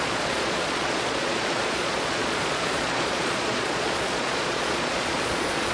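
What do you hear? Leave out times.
Small two-tiered waterfall splashing down rocks into a pool: a steady, even rush of falling water.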